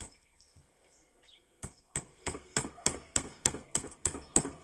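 Hammer tapping small nails into a wooden door: a couple of taps at the start, then, from about two seconds in, a steady run of about a dozen quick blows, roughly three a second.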